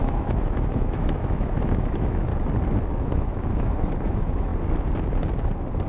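Wind blowing hard over the microphone on a moving motorcycle, with the motorcycle's engine running underneath it at steady road speed.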